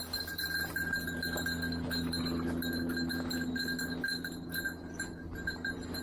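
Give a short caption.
A bird dog's collar bell jingling continuously as the dog works a scent trail through the brush, with scattered crunches of footsteps through dry leaves and brush.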